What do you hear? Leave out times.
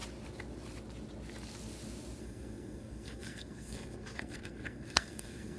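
Cloud slime being squished and stretched apart by hand, giving soft crackles and a few small sharp pops.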